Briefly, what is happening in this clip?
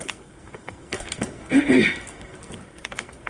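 A metal spoon clinking and scraping against a stainless steel saucepan of milk on a gas stove: a few scattered light clicks.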